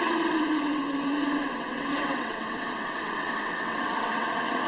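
Nissan Patrol 4x4 engine running as the vehicle crawls slowly through tall grass, a steady drone whose pitch sinks a little over the first two seconds.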